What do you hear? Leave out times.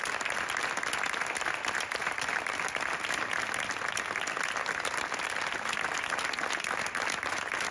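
Audience applauding.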